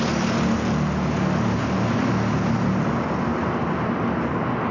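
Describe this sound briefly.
Steady rumble of vehicle traffic inside a road tunnel.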